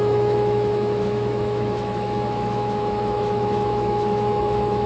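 Steady motor hum with a constant whine over it, unchanging throughout.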